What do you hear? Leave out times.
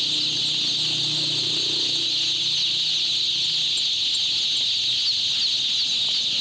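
Dense, steady, high-pitched chorus of many day-old male chicks peeping inside stacked cardboard chick boxes, with a low hum underneath.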